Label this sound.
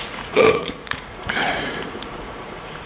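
vocal noise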